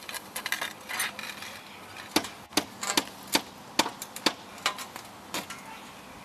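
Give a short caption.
Roof tiles and metal mounting brackets being handled on a tiled roof: irregular clinks, knocks and short scrapes of tile and metal.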